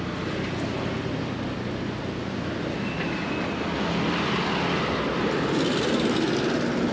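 Steady traffic noise: a continuous rush with the low hum of vehicle engines running nearby, a little louder from about five to seven seconds in.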